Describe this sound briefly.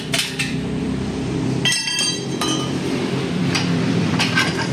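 Hand hammering and scraping on a sheet-metal motorcycle muffler pipe as it is fabricated: irregular hammer blows and clinks mixed with metal scraping.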